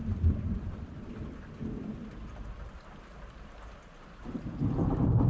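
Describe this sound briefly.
Rolling thunder.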